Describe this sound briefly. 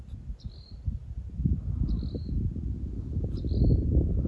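Wind rumbling and buffeting on the microphone.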